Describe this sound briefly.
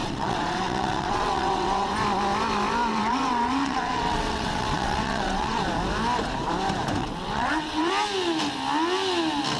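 Suzuki GSX-R 600 inline-four motorcycle engine powering an off-road buggy driven across grass, its revs rising and falling repeatedly.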